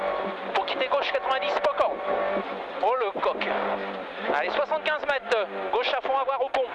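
Renault Clio Ragnotti N3 rally car's two-litre four-cylinder engine running hard at speed, heard inside the cabin, with sharp knocks now and then.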